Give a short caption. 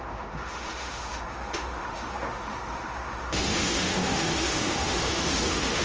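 Tap water running into a stainless steel sink while dishes are rinsed by hand.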